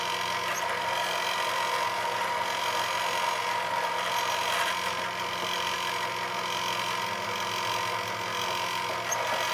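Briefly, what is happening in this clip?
Drill press running steadily, its spindle drilling into a hand-held metal plate. The machine gives a steady whine with several held tones.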